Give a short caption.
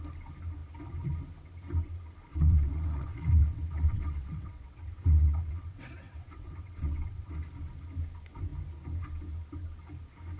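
Water slapping against the hull of a small aluminium boat rocking on a chop.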